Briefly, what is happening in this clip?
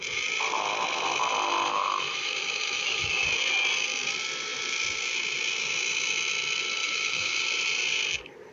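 Sing & Snore Ernie toy (Tyco, 1997) playing its snoring sound through its small speaker.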